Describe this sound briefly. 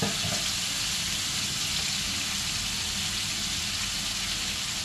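Oil sizzling steadily under frying seekh kebabs and chopped onions.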